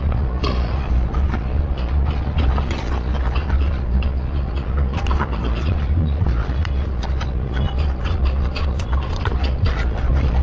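Fresh banana leaf being folded and handled by hand, giving scattered small clicks and crackles over a low steady rumble.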